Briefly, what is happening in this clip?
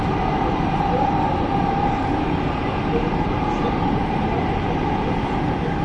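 Hyundai Rotem electric commuter train running, heard inside the carriage: a steady, loud rumble of the running train with a constant whine over it.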